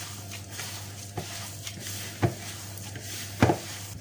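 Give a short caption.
A gloved hand kneading a moist biscuit-crumb and margarine mixture in a bowl: soft squishing with scattered light knocks against the bowl, over a low steady hum.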